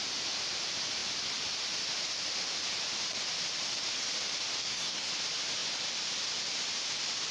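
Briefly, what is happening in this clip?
Tall waterfall plunging onto rocks at its base: a steady rush of falling water.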